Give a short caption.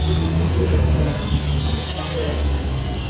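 A nearby motor vehicle's engine running as a low hum.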